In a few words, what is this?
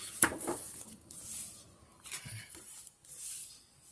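book pages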